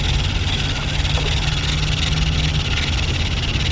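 Steady low rumble and hiss of wind and water on a small boat's open deck, with no distinct strikes or calls.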